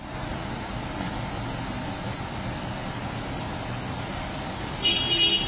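Steady background traffic noise after a brief dropout at the very start, with one short, sharp high-pitched sound about four and a half seconds in.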